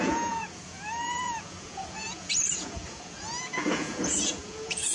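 Baby long-tailed macaque crying: a couple of arched, whimpering coos, then higher rising squeals about halfway through and harsh screams later on.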